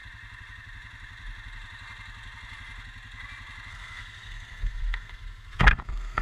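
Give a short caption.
Quad bike (ATV) engine running.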